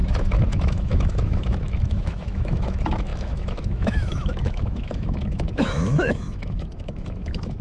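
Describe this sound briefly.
Wind buffeting the microphone and water slapping around a fishing kayak, with small clicks and rattles of rod, reel and tackle being handled. Two short squeals that slide in pitch.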